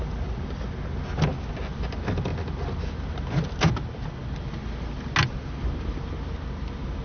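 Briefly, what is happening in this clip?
Lincoln MKZ plastic interior trim being pried loose with a plastic pry tool.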